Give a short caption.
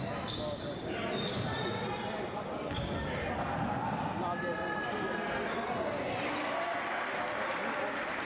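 Live sound of a basketball game in a large gym: a basketball being dribbled on the hardwood court, with indistinct crowd voices echoing around the hall.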